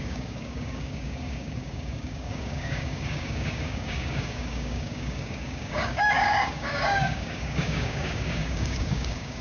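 A rooster crowing once, about five and a half seconds in, over a steady low hum.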